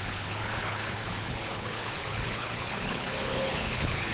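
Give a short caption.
Jeep Cherokee engine running steadily under load as the off-roader churns through a deep mud rut, its tyres throwing up mud.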